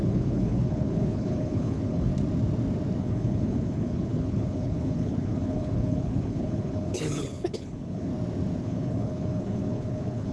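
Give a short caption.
Automatic car wash dryer blowers running, a loud steady rush of air with a steady hum, heard from inside the car.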